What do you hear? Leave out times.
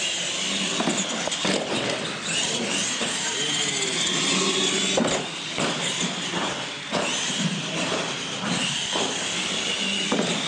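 Two radio-controlled solid-axle monster trucks racing flat out side by side.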